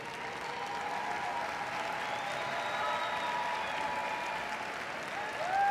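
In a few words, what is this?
applause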